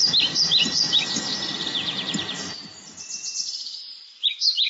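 Small bird chirping in a rapid series of short, high, falling notes, about four a second. The chirps fade and stop about two and a half seconds in and start again near the end.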